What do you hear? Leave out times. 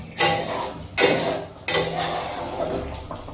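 A spatula knocking and scraping against a metal kadai while stirring a simmering curry: about eight sharp, irregular clinks, each ringing briefly.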